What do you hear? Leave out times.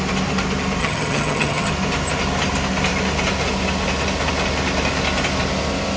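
Doosan DH60-7 midi excavator's diesel engine running steadily while the machine is operated.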